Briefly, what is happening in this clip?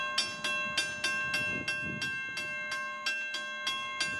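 Steam locomotive approaching slowly in the distance.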